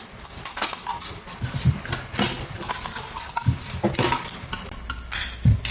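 Light plastic clicks, taps and knocks from a small RC drift car being taken apart by hand, its plastic chassis lifted out of the plastic body shell, with two firmer knocks about three and a half and five and a half seconds in.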